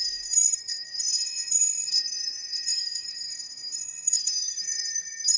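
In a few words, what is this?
chimes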